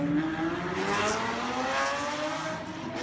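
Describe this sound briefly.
A car engine accelerating hard.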